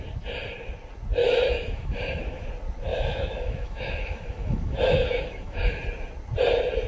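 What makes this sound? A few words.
breathing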